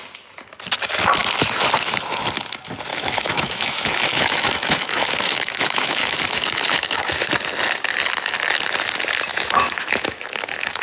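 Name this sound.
snack bag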